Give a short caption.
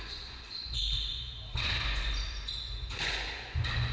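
Squash rally: the ball cracks off the rackets and smacks against the court walls in an irregular rhythm, with shoes squeaking on the sprung wooden floor.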